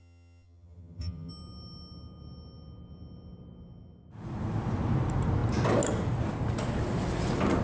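A single bell-like chime ding that rings out and fades over about two seconds. From about four and a half seconds in there is a steady background hiss of live recording, with a sharp knock about a second later.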